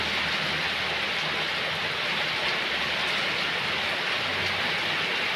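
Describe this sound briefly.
Heavy rain pouring steadily onto flooded pavement and ground, an even, unbroken hiss of splashing drops.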